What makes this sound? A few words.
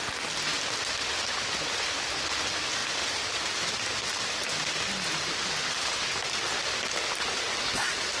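rain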